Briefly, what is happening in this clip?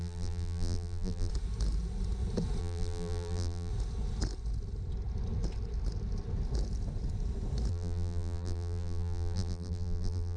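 Wind rushing over a GoPro microphone on a road bike ridden at race speed: a loud, steady low rumble with scattered short clicks.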